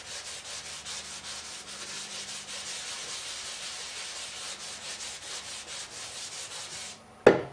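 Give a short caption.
A cloth rag rubbing quickly back and forth over a wooden radio box, wiping it down with lacquer thinner to strip the old varnish.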